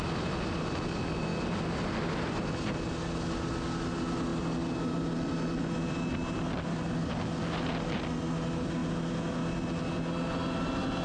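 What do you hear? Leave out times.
Jet ski engine running steadily under way, over a constant rushing noise.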